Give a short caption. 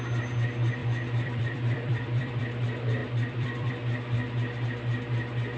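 A steady low hum, unchanging throughout, with a slight flutter.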